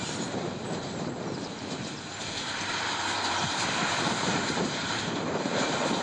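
Small narrow-gauge diesel locomotive running steadily as it approaches with a train of peat wagons, growing gradually louder.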